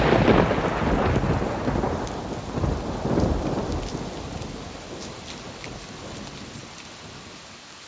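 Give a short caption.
Steady rain with two long rolls of thunder.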